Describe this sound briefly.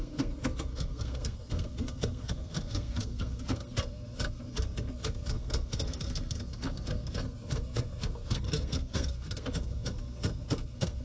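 Powered drain snake running, its motor humming while the cable clatters rapidly in the clogged kitchen drain line.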